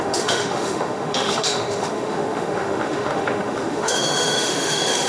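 Wire whisk clinking and scraping in a stainless steel saucepan of brown sauce simmering on low heat: a few light clinks, then steady whisking from about four seconds in.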